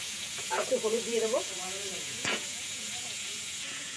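Cauliflower florets frying in hot oil in a metal wok, a steady sizzle throughout, with one sharp knock about two and a half seconds in.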